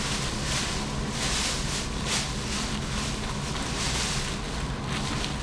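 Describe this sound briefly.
Steady low hum and hiss of shop background noise, with short crinkling rustles of plastic-gloved hands rolling gimbap on a cutting board.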